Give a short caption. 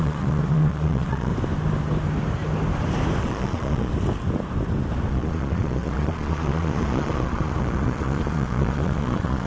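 Wind buffeting the microphone over water noise on open water, with a boat engine running steadily underneath.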